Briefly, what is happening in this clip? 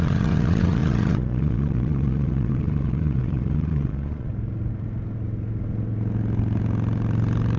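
Harley-Davidson Street Bob 114's Milwaukee-Eight 114 V-twin engine, through Cobra Neighbor Hater slip-on mufflers, running under way on the road. It pulls and eases off in turn, the note rising as it accelerates, with two short sharp breaks in the sound.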